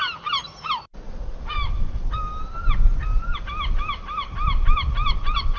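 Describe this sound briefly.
Gulls calling.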